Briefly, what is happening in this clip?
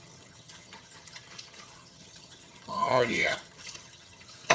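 Silicone whisk stirring rice pudding in an enameled cast-iron pot: faint, scattered light ticks over a steady low hum.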